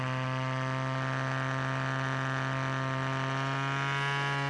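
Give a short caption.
DLE 20 single-cylinder two-stroke gasoline engine of an RC aerobatic plane, turning a 16x8 propeller in flight, heard close up from a camera bolted under the fuselage.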